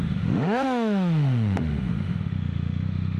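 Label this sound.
motorcycle engine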